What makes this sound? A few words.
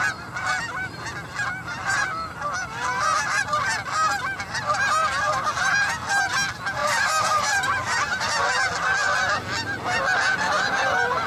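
geese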